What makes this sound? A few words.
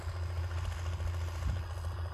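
tractor engine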